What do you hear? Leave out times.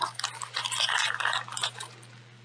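Small clear plastic zip bag crinkling and rustling in two bouts as it is worked open by hand and a ring taken out, over a faint steady low hum.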